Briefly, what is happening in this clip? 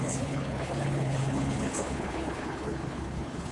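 Diesel engines of tour buses pulling round a tight bend at close range: a steady low drone.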